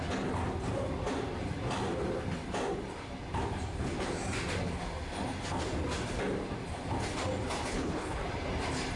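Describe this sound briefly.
Moving passenger train heard from inside the carriage: a steady rumble with frequent irregular clicks and knocks.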